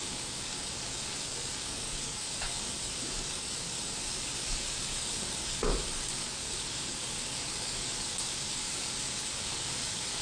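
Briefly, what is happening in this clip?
Shrimp and thin slices of raw beef sizzling on a hot electric griddle greased with pork-belly fat, a steady hiss. A few brief clicks come from metal tongs working on the griddle.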